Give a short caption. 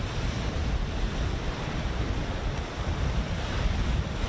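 Wind buffeting the microphone over the wash of a choppy sea.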